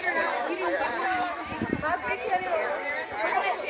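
A group of teenage girls chattering, many voices talking over one another with no single clear speaker.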